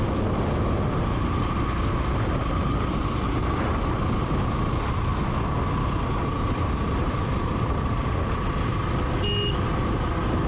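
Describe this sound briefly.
Steady wind and road noise of a Royal Enfield motorcycle riding along a highway, with its engine running underneath.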